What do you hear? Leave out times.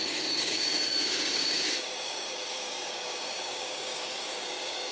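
CAT DG651 60-volt brushless handheld leaf blower running steadily at speed 3 with its trigger held on: a steady rush of air with a thin high fan whine.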